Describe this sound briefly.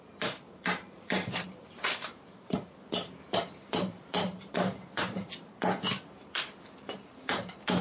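Small carving axe chopping a wooden spoon blank braced on a chopping block.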